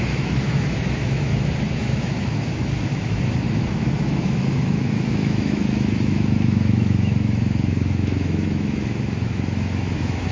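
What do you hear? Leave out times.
Busy road traffic on a wet road: motorcycles, cars and city buses driving past with a steady engine rumble and tyres hissing on the wet asphalt.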